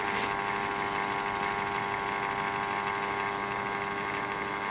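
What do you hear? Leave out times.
Steady electrical hum, several even tones held without change, with a couple of faint ticks.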